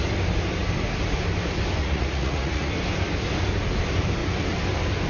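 Steady drone of a motor yacht under way: a low engine hum with water rushing along the hull and wind buffeting the microphone.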